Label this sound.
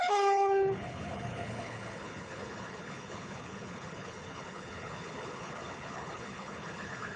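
train horn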